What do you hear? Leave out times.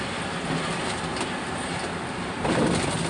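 Road noise heard from inside a moving car at highway speed: a steady rumble of tyres and engine.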